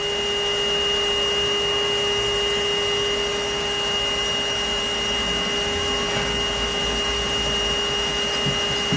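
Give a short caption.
Bee vacuum (a vacuum motor head on a bucket) running steadily with a constant whine.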